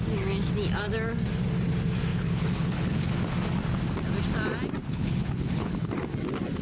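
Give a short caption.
A vehicle's engine idling with a steady, even hum. A few brief, higher wavering sounds come over it now and then.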